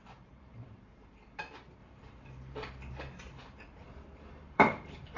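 Metal spoon clinking against a plate and serving bowl: a few soft taps, then two sharp, loud clinks near the end.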